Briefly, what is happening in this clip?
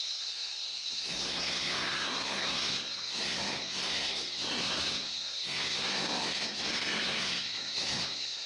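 Old ceramic tiles being broken off concrete stair steps by hand: irregular knocking and scraping.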